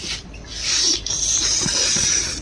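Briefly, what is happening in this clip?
Close-miked eating: a person chewing food, with small mouth clicks.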